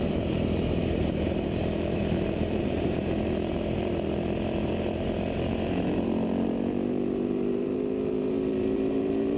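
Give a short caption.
Husaberg FS570 supermoto's single-cylinder four-stroke engine under way through an FMF exhaust, the revs climbing in several long pulls, each ending in a sharp drop, with wind rush over the microphone.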